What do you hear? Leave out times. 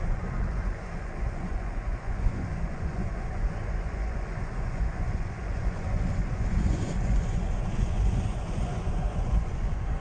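Steady low road and engine rumble inside the cabin of a moving car on the highway.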